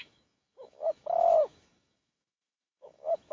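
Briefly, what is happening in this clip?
Spotted dove cooing.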